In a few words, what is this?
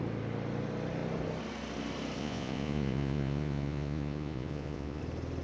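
sports car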